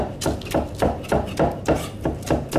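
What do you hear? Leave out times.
Kitchen knife chopping spring onions on a thick wooden chopping block.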